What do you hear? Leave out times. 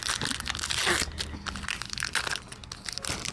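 Pokémon Unified Minds booster pack's foil wrapper being torn open and crinkled by hand.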